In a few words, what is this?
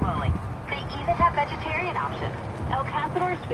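wind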